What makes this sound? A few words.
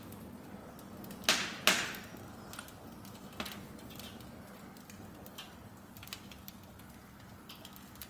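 fire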